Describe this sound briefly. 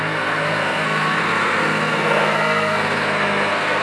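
John Deere 2955 tractor's six-cylinder diesel engine running steadily at idle.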